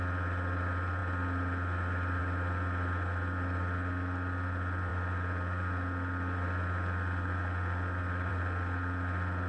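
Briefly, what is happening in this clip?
Motor and propeller of an FPV model airplane in flight, heard from on board: a loud, steady drone that holds one pitch throughout.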